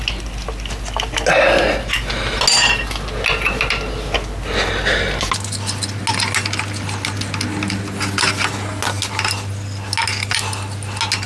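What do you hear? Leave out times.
Metal hand tools clinking and tapping: hex bit sockets rattling together and a socket on the nut and bolts of a Yamaha XS850's ignition plate as it is undone and lifted off. Many short, sharp clicks.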